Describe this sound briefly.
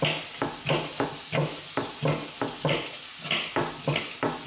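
Kitchen knife chopping red bell pepper on a wooden cutting board.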